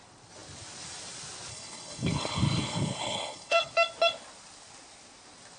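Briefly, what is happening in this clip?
C.Scope CS1MX metal detector giving three quick, identical beeps as a cut-half silver hammered coin is passed over its search coil: it signals the silver coin as a target.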